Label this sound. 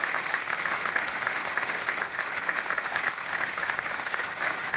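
applause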